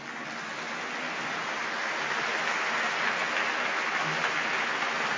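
Audience applauding in a large concert hall, the clapping swelling steadily.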